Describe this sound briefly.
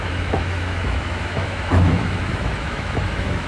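Steady low rumble of outdoor city background noise, with a few short knocks along the way.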